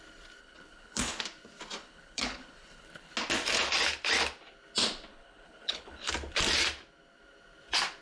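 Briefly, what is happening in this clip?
A cordless DeWalt power driver run in short bursts, backing out fasteners to take apart the Pionjar breaker's housing. Between the bursts come single sharp clicks and clinks of tools and parts set down on a metal workbench.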